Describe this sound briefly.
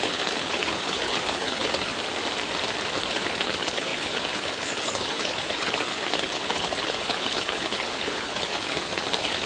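Steady rain falling on an asphalt road and roadside vegetation, an even hiss without a break.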